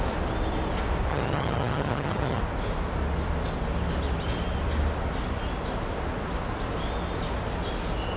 Graças, Recife - PE, República Federativa do Brasil - varanda de casa